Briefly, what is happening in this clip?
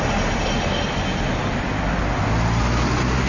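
City street traffic: a steady wash of road noise from passing cars.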